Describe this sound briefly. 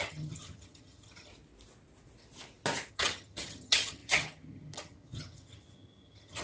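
A deck of angel oracle cards being handled and shuffled by hand: irregular short card flicks and rustles.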